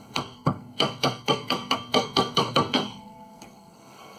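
Light metal-on-metal tapping on the rear brake caliper to shake trapped air bubbles loose while the brake gravity bleeds. A few spaced taps, then a quick run of about a dozen, around five a second, each with a short ring, stopping about three seconds in.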